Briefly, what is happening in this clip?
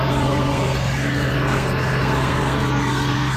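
Petrol-engined pressure washer running steadily under load, its engine hum carried over the hiss of the high-pressure water spray.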